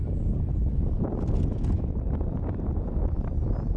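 Wind buffeting the microphone in a loud, steady low rumble, with a cluster of sharp clicks and rattles about one and a half seconds in.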